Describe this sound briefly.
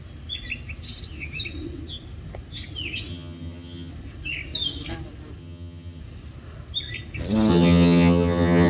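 Small birds chirping in the background.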